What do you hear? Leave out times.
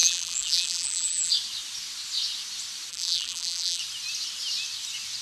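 Many small birds chirping and calling at once in a dense, continuous spring woodland chorus of short high notes, over a faint even background hiss.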